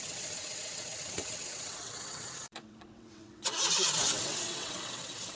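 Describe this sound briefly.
Four-cylinder petrol engine idling with its mass air flow sensor unplugged, running a little rough.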